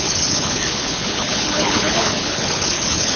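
Steady hiss of an open, idle broadcast feed, its high band cutting in and out, with a faint brief sound in the middle.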